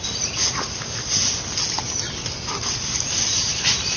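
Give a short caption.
Dry pine straw rustling and crackling in short, irregular bursts as a Bernese mountain dog noses and tugs at a straw bale.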